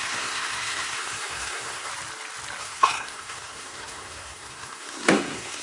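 Beaten egg sizzling in hot oil with fried garlic and shallots in a nonstick frying pan, a steady hiss. Two light knocks cut through it, one about two and a half seconds in and a louder one about four and a half seconds in.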